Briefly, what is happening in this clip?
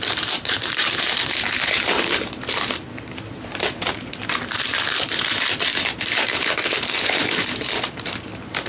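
Foil trading-card pack wrappers, 2023 Panini Prizm WNBA hobby packs, being torn open and crinkled.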